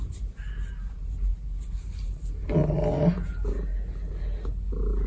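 Domestic cat purring steadily as her head is stroked, a low continuous rumble. A short pitched vocal sound comes about two and a half seconds in.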